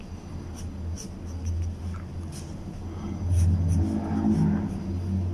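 Pencil lead scratching on paper in short, separate strokes as lines are sketched, faint, over a steady low hum.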